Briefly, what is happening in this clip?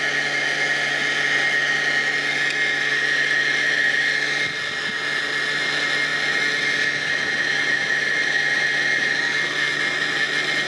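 Blower fan drawing the newly lit charcoal fire of a coal-fired miniature steam locomotive, running with a loud, steady high whine.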